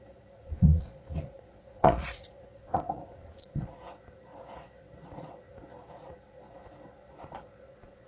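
Small steel parts of an old hand-cranked breast drill being handled on a wooden table: a click and a few knocks and clinks as parts are picked up and set down, then a soft rasping repeated about every half second as a small nut is turned off its threaded shaft by hand.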